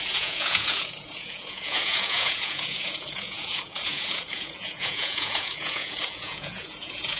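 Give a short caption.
Fresh pandan leaves torn lengthwise into strips by hand.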